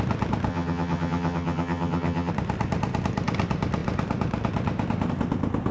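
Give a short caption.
Massed automatic fire from many machine guns on a firing line, a dense continuous rattle of overlapping bursts.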